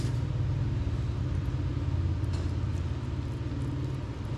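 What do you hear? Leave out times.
Steady low background rumble, with a faint steady high tone above it.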